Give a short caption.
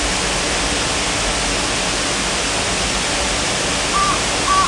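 Steady rush of Shiraito Falls, many thin cascades spilling down a cliff into a shallow rocky stream.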